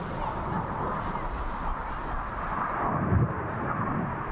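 BAE Hawk T1 jet aircraft flying past at a distance: a steady jet roar.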